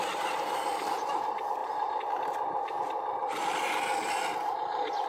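Huina radio-controlled toy dump truck driving over sand: its electric drive motor and gearbox give a steady whine.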